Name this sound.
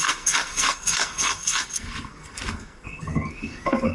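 spice jar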